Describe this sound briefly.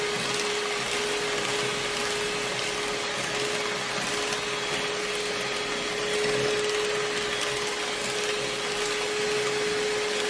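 Electric hand mixer running steadily with a constant motor whine, its wire beaters whipping a cream ice-cream mixture in a glass bowl.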